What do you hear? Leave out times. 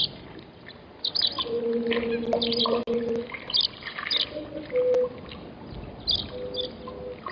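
Small birds chirping and calling on and off.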